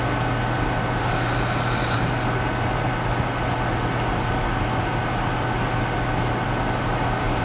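Steady low hum with an even hiss from running equipment, unchanging throughout, with no distinct clicks or other events.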